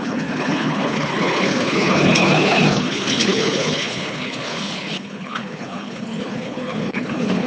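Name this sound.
traffic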